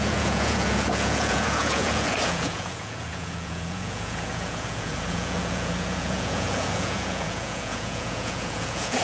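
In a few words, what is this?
jeep engine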